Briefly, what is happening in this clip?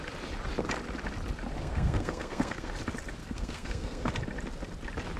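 Electric mountain bike rolling downhill over a rough, stony trail: tyres crunching on loose gravel, with many small knocks and rattles from the bike, over low wind rumble on the camera microphone.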